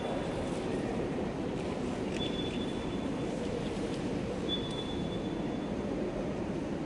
Maastricht, Pays-Bas - Red light signal
The red light indicates to pedestrian they can cross the street. It produces a sound which is adaptative to the number of cars, a camera films the traffic. As this, sometimes the duration is long, other times it's short.